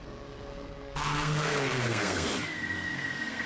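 Large quadcopter drone's propellers: a loud rush comes in suddenly about a second in, its pitch sliding steadily down, then settling into a steady high whine.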